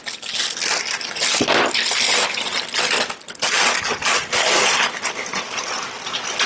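Clear plastic freezer bag crinkling and rustling in irregular crackles as it is pulled open and a hand reaches in among the salted ice cubes inside.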